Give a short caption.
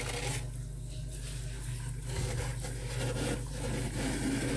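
Bare hand scraping and scooping thick frost off the walls of a freezer compartment: continuous scratchy rubbing of the frost.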